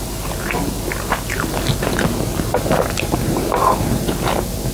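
Close-up eating sounds of a person taking a mouthful of rice and adobo by hand and chewing it, with many short wet smacks and clicks, thickest about halfway through.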